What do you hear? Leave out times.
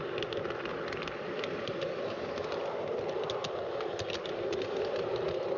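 G scale model train running along garden railway track: a steady hum from the locomotive's drive, with frequent light clicks and ticks from the wheels on the rails.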